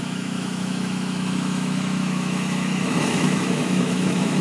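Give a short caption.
Toro Power Clear 621 QZE single-stage snowblower running under load, its engine and auger working through deep snow and throwing it out of the chute.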